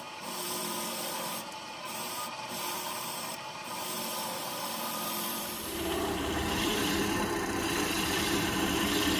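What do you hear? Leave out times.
Bowl gouge cutting the outside of a spinning hardwood bowl blank on a wood lathe, a continuous scraping hiss of shavings being peeled off.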